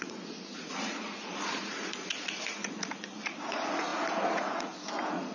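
A quick run of sharp clicks and taps, then a rustling scuffle: kittens playing and scrambling on a towel-draped chair.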